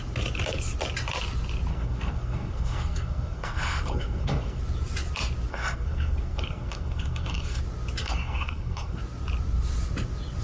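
Fingers handling and tapping an open metal steelbook case and its plastic disc tray, giving scattered soft clicks and taps with brief rustles. One sharper click comes about five seconds in.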